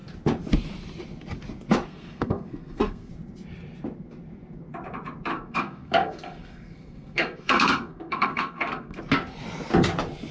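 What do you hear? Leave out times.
Irregular clicks, taps and knocks of a hand screwdriver working at the front-panel screws of an LG WM2044CW front-load washing machine, with hands bumping the cabinet.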